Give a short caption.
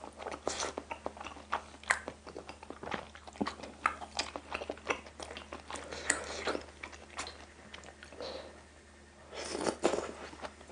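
Close-miked chewing and wet mouth sounds of someone eating spicy stir-fried octopus with thick bunmoja glass noodles: quick irregular smacks and clicks.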